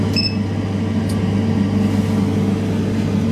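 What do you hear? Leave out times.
Steady low hum inside a stationary SMW traction elevator car standing with its doors open.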